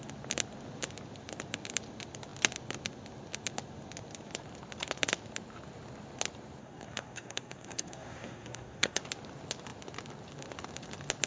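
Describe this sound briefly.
Wood campfire crackling, with irregular sharp pops and snaps over a low hiss.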